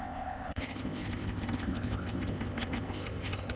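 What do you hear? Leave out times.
Heavy diesel engine of earthmoving machinery running steadily.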